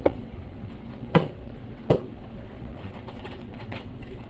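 Sharp clicks and clacks of a metal light-stand tripod's legs and joints being handled and spread open: three loud clacks in the first two seconds, then lighter ticking.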